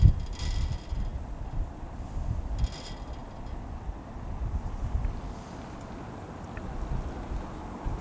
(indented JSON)
{
  "title": "Berlin: Vermessungspunkt Friedel- / Pflügerstraße - Klangvermessung Kreuzkölln ::: 08.04.2011 ::: 04:16",
  "date": "2011-04-08 04:16:00",
  "latitude": "52.49",
  "longitude": "13.43",
  "altitude": "40",
  "timezone": "Europe/Berlin"
}